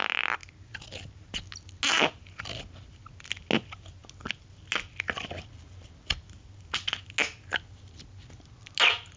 Sound effects > Other
Flarp, Goopy Toy Squishing
Flarp is a goopy toy that you press into and it makes fart-like squishing sounds. I promise i didn't use this for anything untoward Recorded using an external Rode video shotgun mic on a Zoom H1essential recorder
squish, blood, flarp, squishy, jelly, guts, gore, gross, goopy